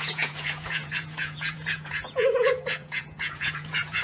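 Duckling peeping rapidly and insistently, short high peeps about five a second, with one brief lower wavering duck call about halfway through, over a faint steady hum.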